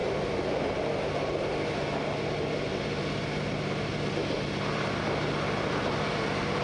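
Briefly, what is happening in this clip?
KiHa 47 diesel railcar running: a steady engine drone over the rolling noise of wheels on rail.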